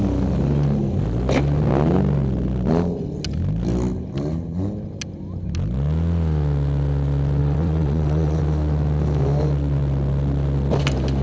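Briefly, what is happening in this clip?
Demolition derby car's engine heard from inside its cabin, revving up and dropping back again and again as the car drives forward and reverses.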